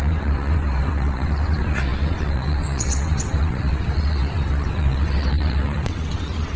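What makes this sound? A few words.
crow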